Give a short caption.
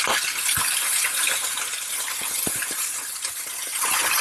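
Zucchini slices sizzling in oil on a hot griddle pan.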